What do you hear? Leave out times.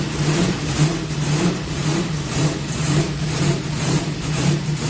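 1965 TVR Griffith racecar's Ford V8 running at a steady idle just after starting, heard close to its open carburettor intake, with a regular pulsing beat.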